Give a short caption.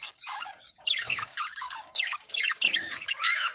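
A flock of budgerigars chattering: many quick, high chirps and squawks overlapping without a break, with a few dull knocks now and then.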